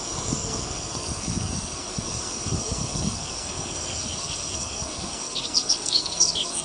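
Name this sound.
meadow bunting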